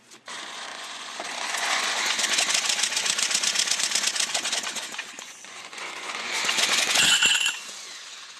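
5 hp single-cylinder small engine being cranked over with its spark plug out: a fast, loud rattling clatter for about five seconds, then a second shorter burst. The engine does not fire because the ignition is giving no real spark.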